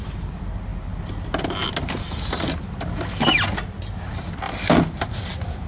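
Inkjet printer mechanism (Epson Stylus Photo T60) running in short whirring spells over a steady low hum, one spell rising and falling in pitch. A sharp knock about four and a half seconds in is the loudest sound.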